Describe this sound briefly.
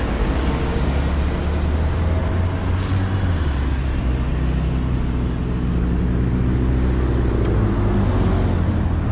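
Intersection traffic: a diesel semi-truck hauling a dry van trailer turns close past with its engine running loud and low, among passing cars and pickups. The engine pitch steps up and down as the rig pulls through.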